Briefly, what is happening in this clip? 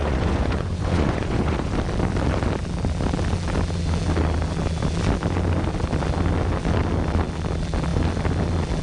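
Camera drone's propellers humming steadily, with wind buffeting the microphone.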